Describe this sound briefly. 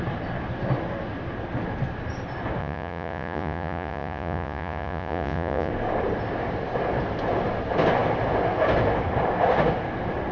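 Running noise inside a 651-series limited-express motor car (Moha 650) with MT61 traction motors: a steady rumble of wheels and running gear at speed with a constant high tone.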